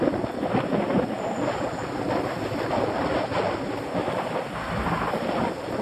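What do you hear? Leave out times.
Wind buffeting the microphone: a loud, rushing, rumbling noise that swells and drops in uneven gusts, with no pitched sound in it.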